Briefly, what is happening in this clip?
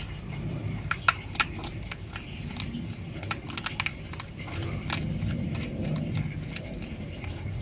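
Two hedgehogs eating from a small dish close to the microphone: soft crunching and smacking of chewing, with irregular small clicks.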